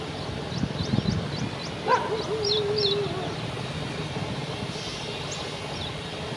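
Small birds chirping, with two drawn-out, wavering animal calls: one about two seconds in and one starting near the end. A faint low rumble lies underneath.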